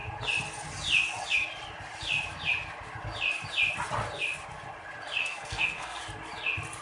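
A small bird chirping over and over, faint short falling notes mostly in pairs.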